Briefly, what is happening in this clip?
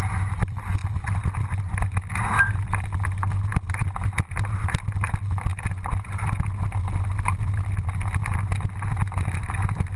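Mountain bike ride down a rough dirt singletrack heard through the riding camera's microphone: a steady low rumble with wind on the microphone and constant rattling of the tyres and bike over stones and ruts.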